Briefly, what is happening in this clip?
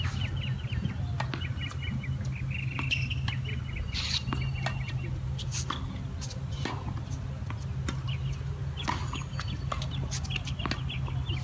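Tennis ball rally.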